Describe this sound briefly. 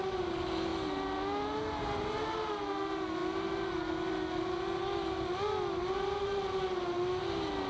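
Walkera F210 racing quadcopter's brushless motors and propellers whining at close range. The pitch wavers up and down and splits into several close tones as the throttle changes between motors through turns.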